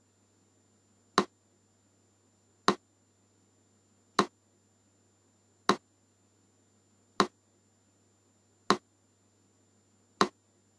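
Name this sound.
metronome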